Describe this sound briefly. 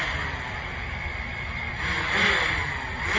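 DJI Mavic Air quadcopter in flight, its propellers giving a steady high whine over wind rumble on the microphone.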